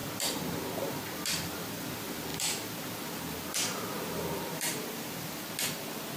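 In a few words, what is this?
relay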